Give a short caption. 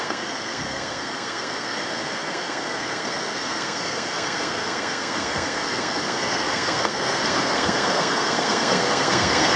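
River rapids: a steady rush of white water that grows gradually louder.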